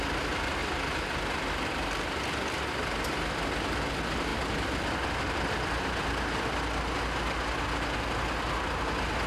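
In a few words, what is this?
truck engine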